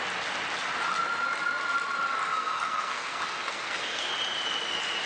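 Applause from a small group of onlookers, steady throughout, with a long high-pitched tone over it about a second in and another near the end.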